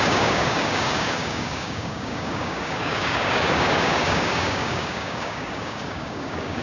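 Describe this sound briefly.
Ocean surf.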